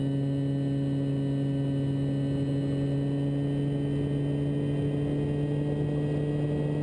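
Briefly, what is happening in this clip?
Multiplex Mentor RC plane's motor and propeller droning steadily in flight, heard from on board, over a hiss of rushing air.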